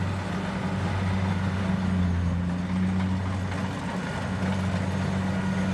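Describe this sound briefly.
Kubota DC-70Plus rice combine harvester's diesel engine running steadily as the machine harvests, a constant low drone.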